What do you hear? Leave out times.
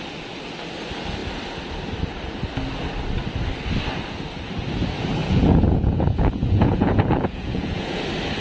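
Typhoon wind gusting in surges, rising and falling.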